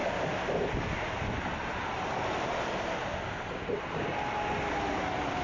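Loud wind noise on a phone's microphone over the steady noise of lorries and cars going by on the motorway alongside.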